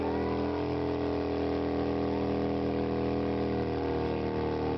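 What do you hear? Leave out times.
A 2008 Harley-Davidson V-twin held at high revs in a burnout, the rear tyre spinning against the ground. The engine note holds mostly steady, with brief dips.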